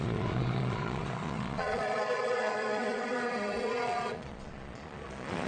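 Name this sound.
truck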